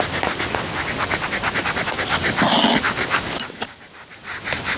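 Rubber eraser scrubbing back and forth on lined notebook paper in quick, rhythmic strokes, rubbing out a pencil line. A short, louder rush of noise comes just before three seconds in, and the strokes stop briefly near the four-second mark.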